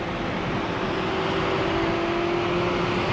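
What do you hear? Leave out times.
Ferrari SF90 Stradale's twin-turbo V8 heard from inside its cabin on the road.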